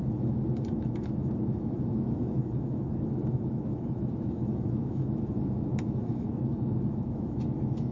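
Steady low drone of an Airbus A330-300 airliner cabin in flight: engine and airflow noise, with a few faint clicks.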